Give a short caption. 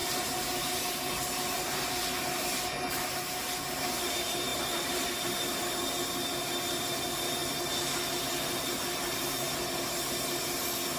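CNC machine running steadily during machining, a continuous mechanical noise carrying a few steady tones.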